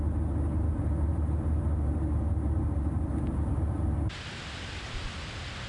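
Cabin drone of the VL3 Evolution's Rotax 915iS, a turbocharged four-cylinder boxer, and its propeller in flight, steady and low. About four seconds in it changes abruptly to a loud, even rush of airflow on a microphone outside the aircraft.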